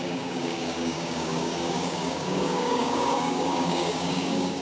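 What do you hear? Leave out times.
Several speedway bikes, 500 cc single-cylinder methanol-burning racing engines, running hard around the track, their pitch rising and falling as the riders throttle on and off through the bends.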